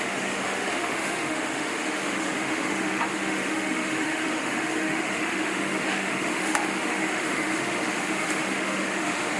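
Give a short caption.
Steady hum of kitchen ventilation running throughout, with a few light clicks and taps from knife work on a plastic cutting board as a fish is filleted.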